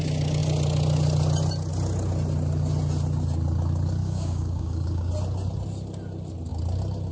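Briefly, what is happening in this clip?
Ford Jubilee (Ford NAA) tractor's four-cylinder gasoline engine running steadily while the tractor moves a log on its rear forks.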